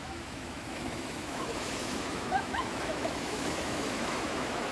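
Water rushing and splashing down the run-out lanes of a multi-lane mat racer water slide as a rider slides in on a mat. The rush swells about two seconds in.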